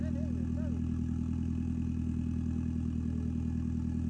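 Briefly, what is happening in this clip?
Off-road 4x4 truck engine idling steadily with an even, rapid pulse.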